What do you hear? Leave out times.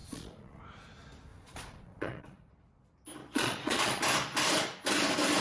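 Hand ratchet with a T40 Torx bit loosening a tailgate hinge bolt. A few soft clinks come first.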